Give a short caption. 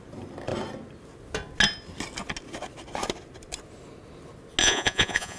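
Metal clutch parts and tools handled on a workbench: scattered light clinks and scrapes.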